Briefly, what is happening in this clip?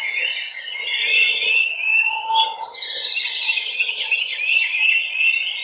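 Many songbirds singing at once in a dense, overlapping chorus of chirps and trills.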